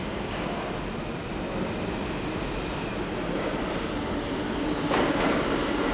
005-NYC subway platform, subway arriving
New-York, Train, Subway, Foley, Field-Recording, Metro, Arrive